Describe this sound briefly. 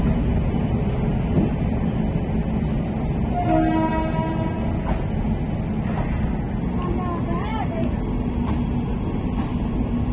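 Passenger coaches of the 14707 Ranakpur Express rolling past on the track, with a steady rumble of wheels on rail.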